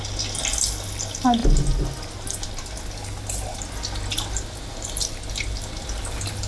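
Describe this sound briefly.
Hot oil sizzling and crackling steadily as cheese-filled balls deep-fry in a stainless steel pot, turned now and then with metal tongs, over a low hum.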